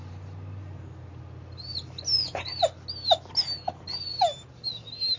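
Six-month-old puppy whining: a quick run of short, high, wavering cries that starts about two seconds in, over a low steady hum.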